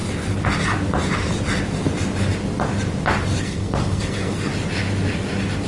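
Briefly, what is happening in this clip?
Chalk writing on a chalkboard: faint scratching strokes with scattered sharp taps of the chalk against the board, over a low steady hum.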